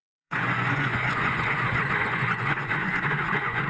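Radio-controlled monster truck running hard on sand, its motor and spinning tyres throwing sand, a loud steady noise with a thin high tone through it. It starts abruptly about half a second in.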